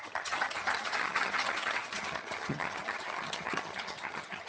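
Audience applauding after a talk, a dense patter of many hands clapping that starts at once and eases off slightly toward the end.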